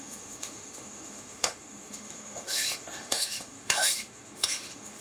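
Metal ladle scraping and clinking against a kadai and a steel bowl while chickpea curry is ladled out: a run of sharp knocks, sparse at first and coming about every half second to second in the second half.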